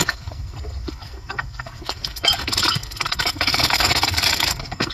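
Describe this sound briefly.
Metal hand tools clinking and knocking against the alternator and its mounting bolts in a Toyota Yaris engine bay.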